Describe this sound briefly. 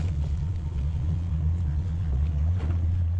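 Range Rover Sport crawling uphill in low range: a steady low rumble of the engine and drivetrain, with scattered sharp clicks and cracks as the tyres roll over rocks and dry leaves.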